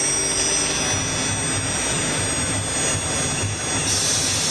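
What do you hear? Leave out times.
A CNC wood router's spindle runs with a steady high whine while its bit carves into a wooden panel. A lower machine hum steps in and out as the head moves.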